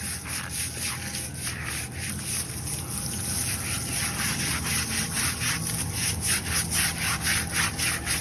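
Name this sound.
scrubbing brush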